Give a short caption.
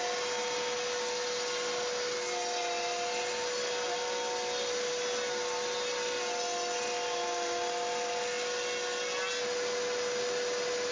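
Electric wood router spinning with a steady high whine while cutting small grooves and rounding edges in wood, a shop vacuum running along with it for dust extraction.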